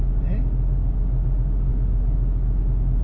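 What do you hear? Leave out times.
Steady low engine drone and road noise inside a truck's cab at highway cruising speed.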